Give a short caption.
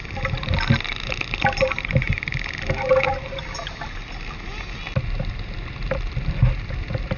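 Muffled underwater water noise picked up by a submerged camera.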